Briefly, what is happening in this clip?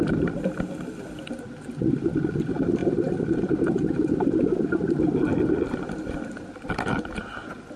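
Scuba diver's exhaled bubbles rushing out of the regulator, heard underwater: four long bubbling bursts with short quieter pauses between them as the diver breathes in.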